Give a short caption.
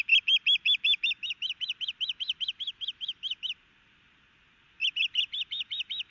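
Osprey calling.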